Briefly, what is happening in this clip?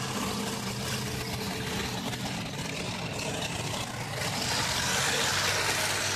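Monster truck engine running at low revs while the truck moves slowly across the lot.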